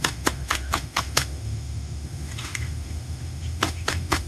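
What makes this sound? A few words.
chopping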